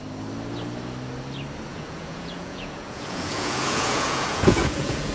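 Inside a parked car: an engine hum and then a passing car's swell and fade from the street, followed about four and a half seconds in by a sharp thump of the car door shutting as someone gets in.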